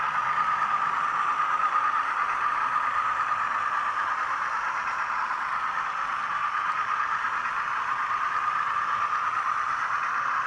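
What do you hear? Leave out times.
HO scale model locomotive running along the track, heard from a camera riding on the train: a steady, fairly high-pitched hum of the running gear.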